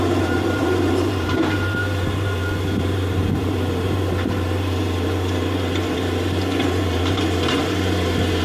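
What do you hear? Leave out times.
Heavy-equipment engine running steadily with a low hum and a few faint clicks and knocks.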